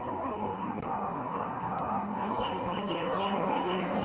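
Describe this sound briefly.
A motor vehicle passing on the road.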